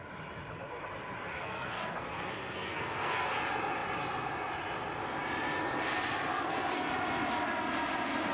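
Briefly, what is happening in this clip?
Airbus A320-211's CFM56 turbofan engines as the jet passes low overhead on final approach.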